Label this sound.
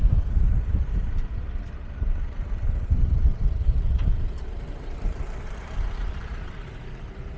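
engine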